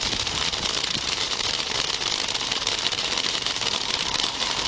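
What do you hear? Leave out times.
Motorcycle engine running at low speed under a constant rushing noise.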